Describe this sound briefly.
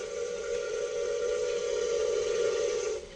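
Steam locomotive whistles sounding several notes at once.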